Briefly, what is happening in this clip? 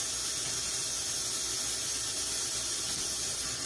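Glassblowing bench torch burning with a steady, even hiss as glass is worked in its flame.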